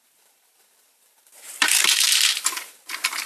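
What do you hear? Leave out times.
Plastic model-kit parts runners and the paper instruction sheet being handled over the open kit box: five short bursts of rustling and light plastic clatter.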